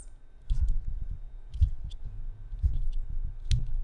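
A parrot perched on a desk microphone, its feet and beak knocking and scraping on it: a run of loud, low, irregular thumps of microphone handling noise with a few faint ticks.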